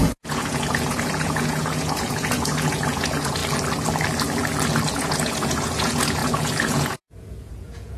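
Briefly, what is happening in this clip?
Thick curd-based chicken curry gravy bubbling in the pan, a dense, even crackle of many small pops.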